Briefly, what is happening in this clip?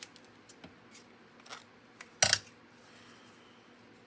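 Cardstock and paper pieces being handled on a glass cutting mat: scattered light taps and rustles.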